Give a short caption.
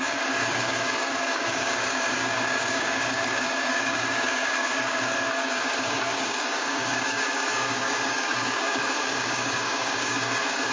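A meat grinder running with a steady mechanical whir and several steady tones over a continuous hiss, unbroken and even throughout.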